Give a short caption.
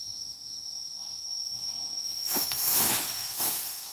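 A steady, high-pitched insect trill throughout.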